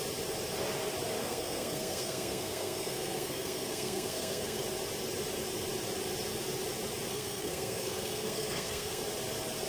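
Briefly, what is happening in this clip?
Air-conditioning indoor unit running steadily: an even rush of air with a faint steady tone in it.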